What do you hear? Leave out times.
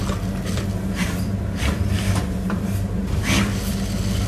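Juki industrial sewing machine humming in short runs as fabric is stitched, with scattered clicks from the machine and the fabric being handled.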